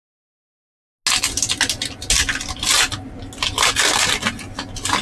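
Foil wrapper of a Panini Prizm basketball pack being torn open by hand, crinkling and tearing in a quick run of sharp bursts that start about a second in.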